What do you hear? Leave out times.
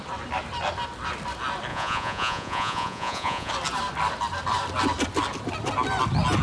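A large flock of flamingos honking, many short goose-like calls overlapping one another.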